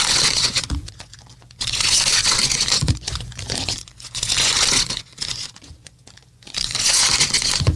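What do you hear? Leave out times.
Plastic cello wrappers of 2020 Prizm football card packs torn open one after another.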